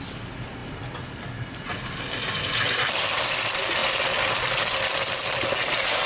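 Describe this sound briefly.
A metal spoon stirring and scraping melted, caramelising sugar in a metal pan, with scattered short scrapes and clicks.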